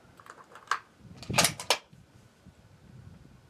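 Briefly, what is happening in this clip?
Metallic clicks and clacks of a Savage 10FP-LE .308 bolt-action rifle's bolt being worked after a shot, in short bunches.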